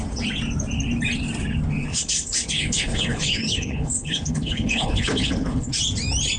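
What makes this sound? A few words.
songbirds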